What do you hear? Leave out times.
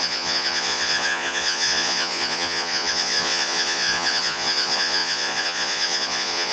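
Electric drive motor and gearbox of a 1/12-scale LDRC Unimog RC truck whining as it drives over gravel and dirt.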